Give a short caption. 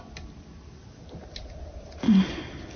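Sparse sharp clicks and taps from small craft tools and paper being handled on a desk, a few spread out.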